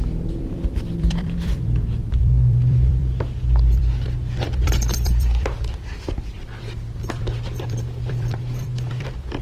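Hands handling a motorcycle helmet's fabric cheek pad and plastic shell: scattered light rustles, small clicks and taps, over a low steady hum.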